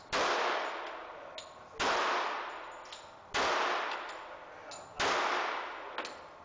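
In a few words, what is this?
handgun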